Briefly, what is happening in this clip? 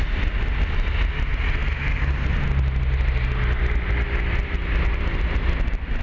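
Boeing 737 turbofan engines running as the airliner lines up on the runway.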